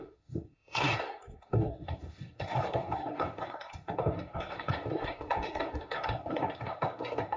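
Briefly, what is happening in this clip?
Metal spoon stirring liquid in a plastic measuring jug.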